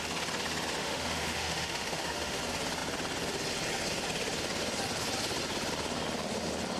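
Sikorsky UH-60 Black Hawk helicopter flying past low and close, its rotor beat and twin turboshaft engines loud and steady.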